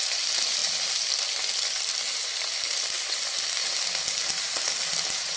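Diced chicken, onion and garlic frying in hot oil in a frying pan, with crushed tomato just spooned in: a steady sizzle with a few faint crackles.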